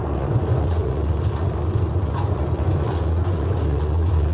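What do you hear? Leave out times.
Farmi CH 160F twin-blade disc wood chipper, driven off the PTO of a minitractor's Lombardini three-cylinder diesel, running steadily while it chips branches. The engine drone carries on underneath.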